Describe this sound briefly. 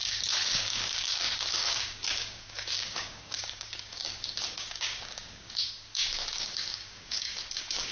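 Foil wrapper of an Upper Deck hockey card pack being torn open and crinkled by hand.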